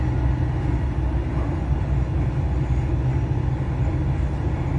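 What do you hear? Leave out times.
Dubai Metro Red Line driverless train running at speed on elevated track, heard from inside the carriage: a steady rumble of wheels on rail, with a faint whine that slowly drifts in pitch.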